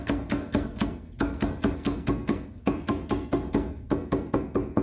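Chinese cleaver julienning a green bell pepper on a wooden cutting board: quick, even knife knocks on the board, about four to five a second, with two brief pauses.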